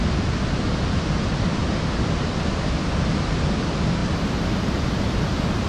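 Single-engine light aircraft's piston engine idling while parked, with its propeller turning, heard as a steady, even low rumble with a hiss of airflow over it.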